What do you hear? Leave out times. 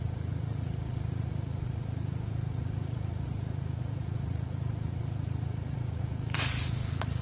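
Steady low rumble of a car heard from inside the cabin.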